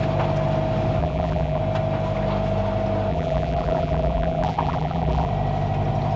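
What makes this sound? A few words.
boat engine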